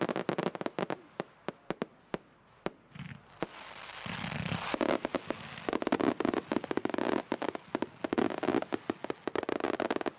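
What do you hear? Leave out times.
Fireworks display.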